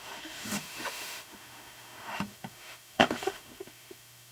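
Cardboard box being opened by hand: a short scraping rustle about a second in, then a few sharp knocks and taps of the box and its packaging, the loudest a little past three seconds.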